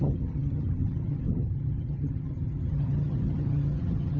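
Steady low rumble of a moving vehicle's engine and road noise, heard from on board.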